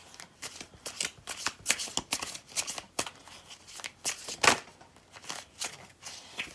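A deck of tarot cards shuffled by hand: an irregular run of quick card snaps and slaps, the loudest about four and a half seconds in.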